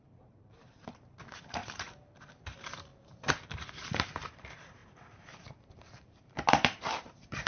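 A paper insert booklet rustling and a plastic DVD case being handled as the booklet is folded and pushed back into it, in short crinkles and clicks, with a louder cluster of clicks and knocks near the end.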